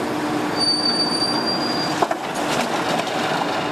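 Hydraulic bin lifter of a rear-loading garbage truck raising and tipping a wheeled bin, a steady mechanical whine with a thin high squeal about a second in. A single knock just after two seconds.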